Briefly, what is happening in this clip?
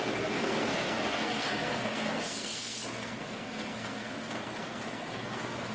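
Diesel locomotive engine running close by with a steady hum.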